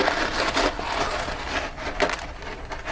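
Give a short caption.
Kitten scratching and stepping about in cat litter: a run of small, gritty crackles.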